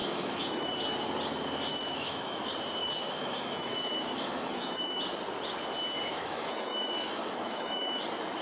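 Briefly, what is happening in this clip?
An insect calling.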